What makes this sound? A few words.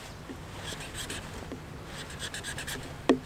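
knife carving wood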